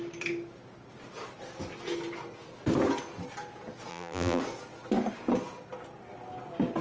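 A series of knocks and clinks as a ceiling fan, motor housing and blades attached, is handled and set over its cardboard box. The loudest knock comes about two and a half seconds in.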